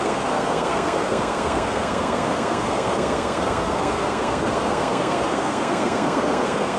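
A shallow, rocky river rushing over boulders in small rapids: a steady rush of flowing water.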